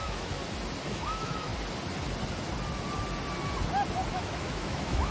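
Water rushing down a water-park tube slide's channel, a steady noisy wash of churning white water.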